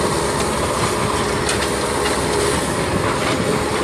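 Backhoe loader diesel engines running steadily, with a few sharp clanks, the loudest about one and a half seconds in.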